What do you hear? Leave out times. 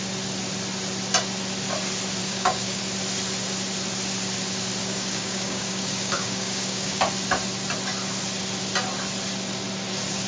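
Onion and tomato sizzling in olive oil in an electric skillet, stirred with metal tongs that clack against the pan now and then. A steady low hum runs underneath.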